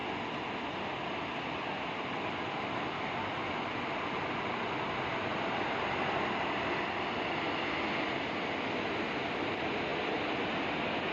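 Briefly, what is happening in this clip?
WAP-4 electric locomotive pulling a passenger train out slowly and passing close by.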